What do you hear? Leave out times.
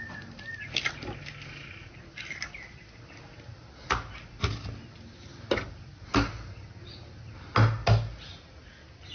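Scattered sharp taps and knocks of hen's eggs being cracked and their shells handled over a bowl and a plastic tub.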